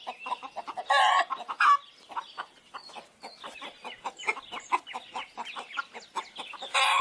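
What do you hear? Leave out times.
Chickens clucking: fast runs of short clucks.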